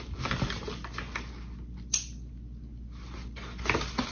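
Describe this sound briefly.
Yellow paper padded mailer being slit with a knife and torn open by hand, the paper crinkling and ripping.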